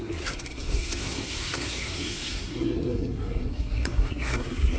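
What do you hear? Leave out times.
Hand trowel stabbing and scraping into hard, dry, compacted soil, a few short scrapes and knocks. Small birds chirp repeatedly in the background.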